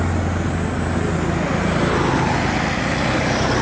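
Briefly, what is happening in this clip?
Road traffic passing by.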